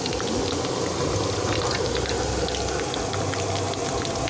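Chicken feet and chopped garlic deep-frying in hot oil: a steady sizzle full of small, quick crackling pops.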